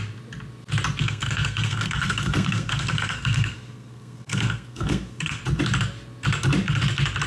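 Typing on a computer keyboard: quick runs of key clicks in bursts, with a short pause about three and a half seconds in.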